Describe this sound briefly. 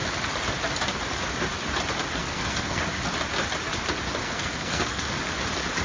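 Golf-ball-size hail falling hard, a steady dense clatter of countless small impacts.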